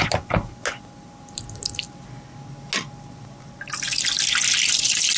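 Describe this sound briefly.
A metal spatula scrapes soft cream makeup out of a metal compact's pans in short repeated strokes. Scattered light wet taps and clicks follow.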